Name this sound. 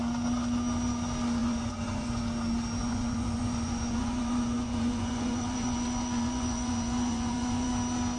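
blender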